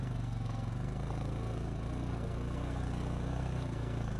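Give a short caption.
ATV engine running steadily at low revs as the quad crawls along a rutted trail.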